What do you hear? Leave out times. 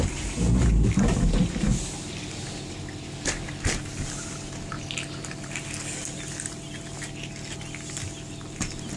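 A plastic incubator hatching tray being handled and set down.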